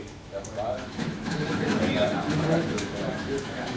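Indistinct, low voices of people talking quietly, with no clear words.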